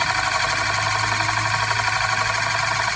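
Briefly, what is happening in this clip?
Euler's disk, a metal disk spinning down on its edge on a mirror base, giving a steady whirring ring made of many bright tones at once, with a low hum underneath that comes and goes.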